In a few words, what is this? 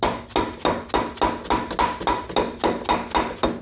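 hammer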